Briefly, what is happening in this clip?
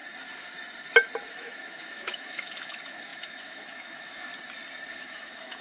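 Cast iron skillet and metal cookware being handled on a camp stove: a few sharp clinks and knocks, one with a short metallic ring, and some scraping. A steady faint hiss runs underneath.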